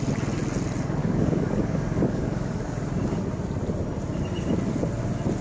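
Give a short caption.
Wind buffeting the camera microphone while on the move: a steady, dense low rumble with no clear breaks.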